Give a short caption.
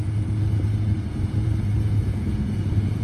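Zero-turn riding mower's engine running with a steady low hum as the mower drives across the lawn.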